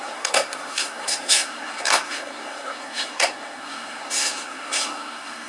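Irregular sharp clicks and taps, about a dozen, from footsteps and handling as someone moves about inside a wooden gazebo and steps out. A faint steady hum lies underneath.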